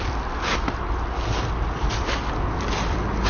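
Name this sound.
footsteps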